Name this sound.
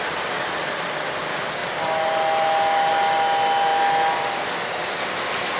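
train horn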